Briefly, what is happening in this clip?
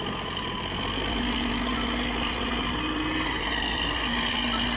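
JCB tracked excavator's diesel engine running steadily.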